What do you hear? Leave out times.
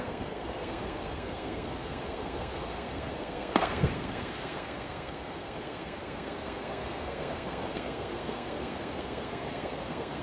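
Steady rushing of a small mountain river cascading into a rock pool.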